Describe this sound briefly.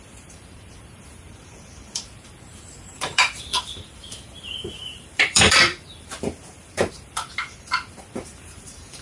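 Irregular plastic clicks, knocks and rattles of injector connector plugs and the wiring harness being unplugged and pulled off a BMW N57/N47 diesel engine.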